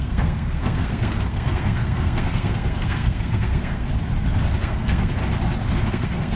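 Cabin noise of a Solaris Urbino 18 Electric articulated bus under way: a steady low rumble of road and running gear, with a faint steady hum.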